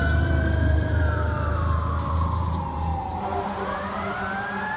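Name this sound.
fire engine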